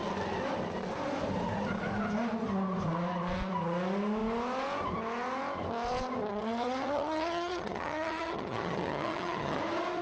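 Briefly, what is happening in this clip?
Car engine revving hard, its pitch climbing and dropping again and again, with tyres squealing and skidding as the car drifts or spins its wheels.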